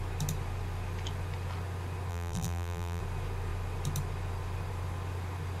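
A few faint computer mouse clicks, mostly in quick pairs, over near silence and a low steady hum.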